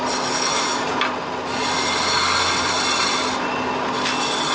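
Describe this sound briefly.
Long hand-held turning chisel cutting into a spinning wooden spindle on a lathe: a rasping, scraping hiss that swells and drops with each pass of the tool. Under it the lathe runs with a steady hum.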